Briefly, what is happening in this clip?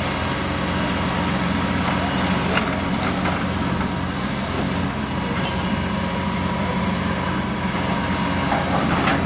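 Heavy diesel engines of hydraulic excavators running steadily while they demolish a masonry building.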